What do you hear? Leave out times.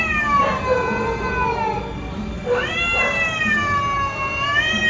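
Street cats yowling at each other in a fight standoff.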